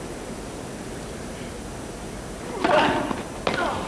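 Hushed crowd, then a tennis ball struck hard by a racket nearly three seconds in, followed by a second sharp racket strike under a second later: a serve and its return.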